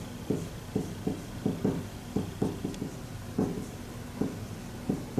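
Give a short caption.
Marker pen writing on a whiteboard: a faint, irregular run of short strokes and taps as characters are written.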